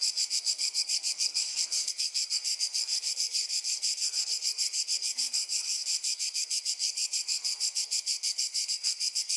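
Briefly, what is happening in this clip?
A chorus of summer insects calling: a steady, high-pitched buzz made of rapid, even pulses that never lets up.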